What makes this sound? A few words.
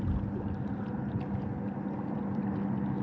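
motor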